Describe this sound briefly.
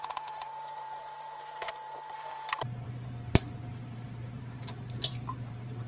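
Kitchen knife slicing bitter gourd on a wooden chopping board.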